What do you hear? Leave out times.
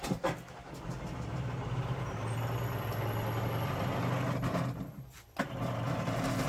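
A 440cc two-stroke jet ski engine being started for the first time in about 25 years: a few short cranking clicks.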